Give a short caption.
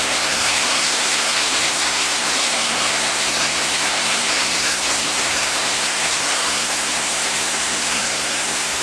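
Small stepped stone waterfall pouring into a pond.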